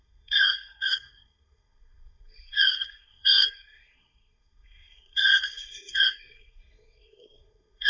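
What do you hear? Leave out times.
Toco toucan calling.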